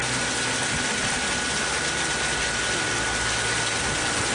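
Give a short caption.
Thin stream of water falling down a rock face and splashing, a steady hiss, with a faint steady whine underneath.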